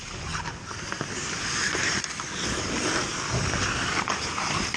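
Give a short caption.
Ice hockey skates scraping and carving on rink ice, with several sharp clacks of sticks and puck scattered through.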